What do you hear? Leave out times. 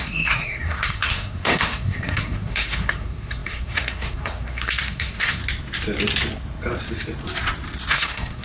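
Irregular crackles and clicks of plastic window-tint film being handled and pressed onto a car door window's glass by hand.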